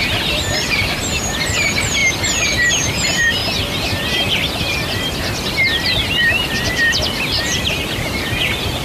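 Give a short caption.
Small birds chirping.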